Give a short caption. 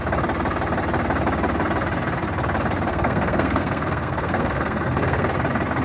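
John Deere 5405's three-cylinder diesel engine idling steadily on the parked tractor.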